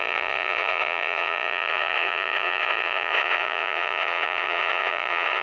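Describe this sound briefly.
FM receiver hiss from a Yupiteru multi-band scanner tuned to the ISS downlink on 145.800 MHz. No voice is left on the channel, only the receiver's static.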